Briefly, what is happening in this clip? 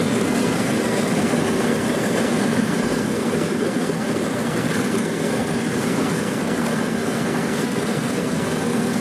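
The Bushmaster 2000 Trimotor's three Pratt & Whitney R-985 radial engines and propellers droning steadily, heard from inside the cabin in flight.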